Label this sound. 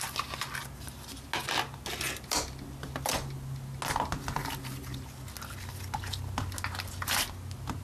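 slime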